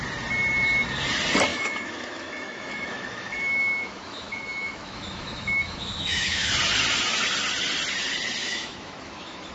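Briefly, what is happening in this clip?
A car maneuvering back and forth in a tight parking spot.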